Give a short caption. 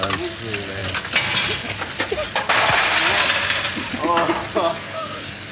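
Metal hand tools clicking and clinking at a car engine.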